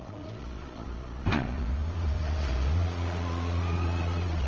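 Weidemann compact wheel loader's engine running steadily, then revving up from about two and a half seconds in as it works the bucket, with a faint rising whine. A sharp metal clank about one and a half seconds in, and a lighter knock near the end.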